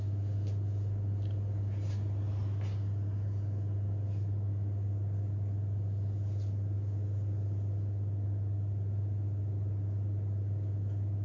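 A steady low hum with no change in pitch or level, with a few faint ticks scattered through it.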